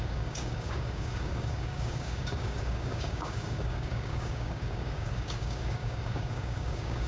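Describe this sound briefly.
Steady low rumble of room background noise, with a few faint clicks and rustles from clothing being taken off and put on a dress form.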